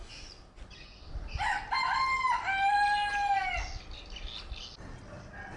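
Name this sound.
rooster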